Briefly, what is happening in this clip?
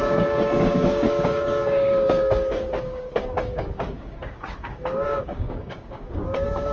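The chime whistle of steam locomotive Reading & Northern 425 blowing a series of long and short blasts, several notes sounding together with the pitch sagging slightly as each long blast ends. The long-long-short-long run is the grade-crossing signal. Clickety-clack of the wheels on the rail joints goes on underneath.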